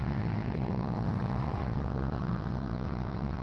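A steady low engine drone with an even rushing noise over it, as of a motor vehicle running close by.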